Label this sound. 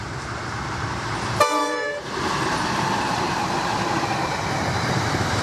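freight train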